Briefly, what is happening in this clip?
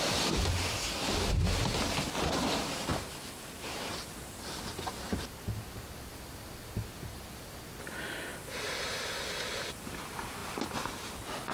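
Fabric rustling of a blanket and bedding.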